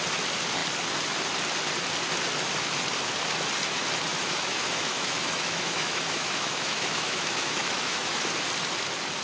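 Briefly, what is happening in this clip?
Small waterfall splashing into a shallow pool.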